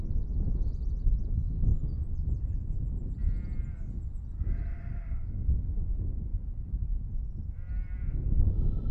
Parco del monte Pellegrino Palermo (ROMANSOUND)
pecorella e montone al pascolo (edirol r-09hr)